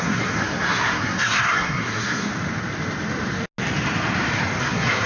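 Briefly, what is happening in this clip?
Peanut roasting drum machine running steadily while roasted peanuts pour and rattle down its chute onto a metal tray.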